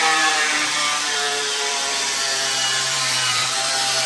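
Corded electric grinder with a cut-off wheel cutting through a car's sheet-metal front fender, sparks flying: a loud, steady, harsh whine whose pitch sags slightly as the wheel bears into the metal.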